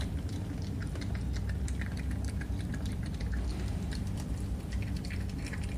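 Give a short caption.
Miniature schnauzer puppy gnawing and chewing a raw chicken drumstick, faint small crunches and clicks scattered irregularly throughout, over a low steady hum.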